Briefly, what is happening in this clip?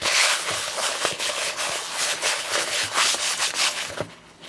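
Hands handling a large toy surprise egg: rubbing and crinkling against its shell and plastic wrap, with scattered small clicks and crackles as the shell is pressed until it cracks.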